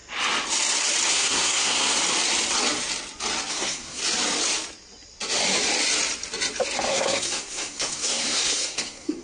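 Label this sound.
grain pouring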